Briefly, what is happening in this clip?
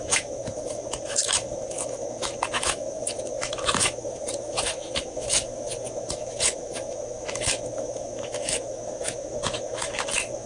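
Irregular sharp clicks and taps from a plastic mould tray being handled as coloured slime shapes are pressed out of it into a glass dish, over a steady faint background hum.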